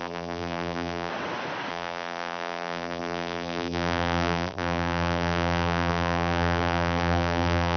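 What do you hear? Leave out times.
Strong wind buffeting the microphone.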